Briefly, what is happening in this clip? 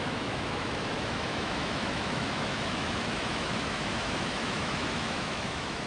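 Steady rush of the Nauyaca waterfall, water falling and crashing into its pool in a dense, even hiss with no let-up.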